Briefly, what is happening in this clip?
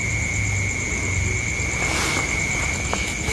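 Crickets chirring steadily at night.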